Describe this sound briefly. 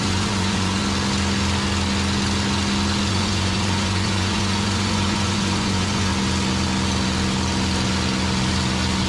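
Packard Merlin V-12 engine of a P-51 Mustang running steadily in cruising flight, heard from inside the cockpit as a loud, even drone with a rushing noise over it.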